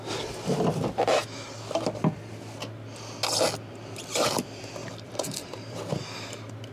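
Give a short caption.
Knife cutting through Armaflex closed-cell foam pipe insulation for a miter cut: irregular short scraping, tearing strokes, over a faint steady low hum.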